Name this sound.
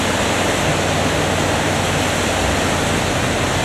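river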